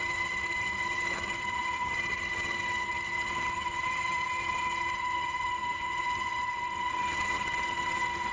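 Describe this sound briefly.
Helicopter in flight, heard from inside the cabin: a steady high-pitched turbine whine over constant engine and rotor noise.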